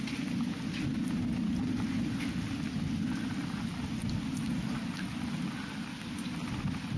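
Thunderstorm: a low, wavering rumble of thunder under a hiss of rain, with scattered sharp ticks of drops.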